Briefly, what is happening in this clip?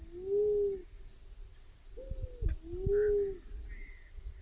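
Black-naped fruit dove calling.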